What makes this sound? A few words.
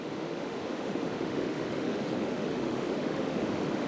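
ocean waves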